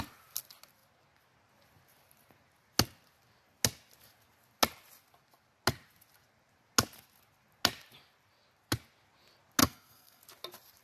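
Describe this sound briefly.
Wood being chopped by hand with a heavy blade.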